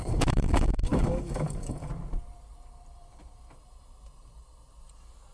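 A lorry sideswiping the car: loud crunching and scraping of its body against the car's side, heard from inside the cabin, lasting about two and a half seconds before dropping to low road and engine noise.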